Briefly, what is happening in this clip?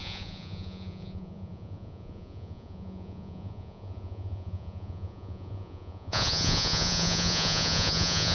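Small camera quadcopter's motors and propellers whining, picked up by its own onboard camera.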